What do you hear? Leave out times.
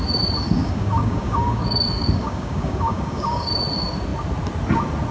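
Oriental scops owl calling at night.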